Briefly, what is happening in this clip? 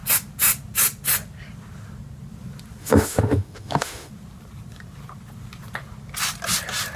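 Runs of quick rubbing strokes close to the microphone as hair and cloth socks are handled.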